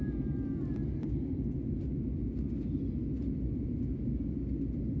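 Steady low cabin roar inside a jet airliner, from the engines and the airflow over the fuselage, heard from a window seat during the climb after takeoff.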